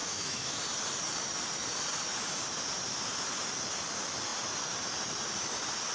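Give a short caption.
Steady, loud hiss of compressed air blowing from a hose fed by a PG 450-150 portable air compressor, with the compressor running underneath.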